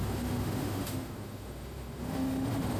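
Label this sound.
mechanical hum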